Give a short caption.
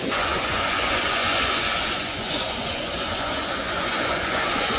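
Ocean surf breaking and washing up a sandy beach: a continuous rush of water that swells and eases with the waves.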